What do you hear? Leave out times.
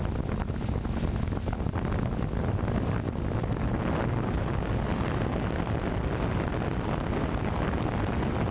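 Steady rushing noise of wind and propeller wash buffeting the onboard camera microphone of an FPV drone as it descends low over tarmac to land.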